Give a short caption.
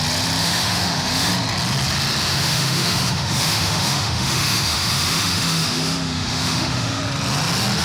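Several eight-cylinder demolition derby cars' engines revving together, their pitch repeatedly rising and falling as they accelerate and back up across the arena.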